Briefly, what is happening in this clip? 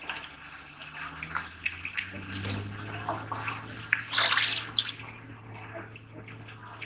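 Hands sloshing and splashing in shallow muddy water, with irregular small splashes and drips.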